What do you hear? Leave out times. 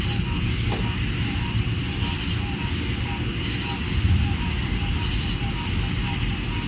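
Crickets chirping in a steady, regular rhythm on a stormy night.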